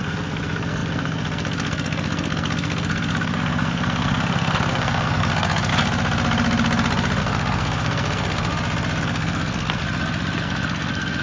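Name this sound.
tractor engine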